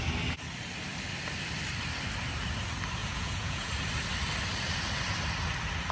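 A vehicle engine idling under a steady hiss of outdoor noise. About half a second in, the sound drops abruptly at an edit and continues as a steadier hiss with a low rumble.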